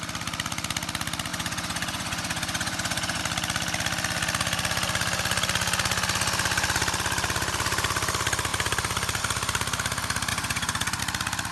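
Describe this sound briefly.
Vikyno RV125 hand tractor's single-cylinder diesel engine running steadily under load as it pulls through a flooded rice paddy, a steady knocking chug.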